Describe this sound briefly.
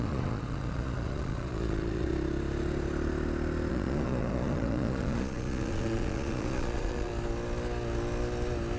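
KTM 500 EXC supermoto's single-cylinder four-stroke engine under way.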